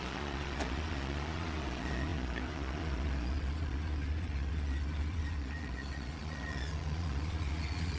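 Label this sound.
truck engine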